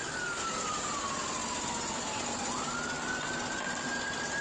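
Emergency vehicle siren wailing: a single tone that slides slowly down for nearly three seconds, jumps back up and climbs again, then starts to fall near the end, over steady street noise.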